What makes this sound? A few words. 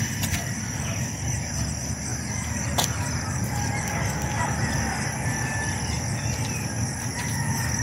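rooster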